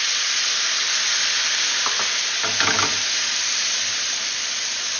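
Stock sizzling with a steady hiss as it is poured into a hot frying pan of orzo and vegetables, then stirred with a spatula, with a short louder stirring sound about three seconds in.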